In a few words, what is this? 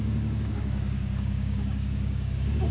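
car engine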